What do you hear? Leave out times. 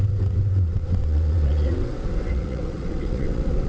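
Steady low rumble of a passenger van's engine and road noise, heard from inside the cabin, with faint voices in the background.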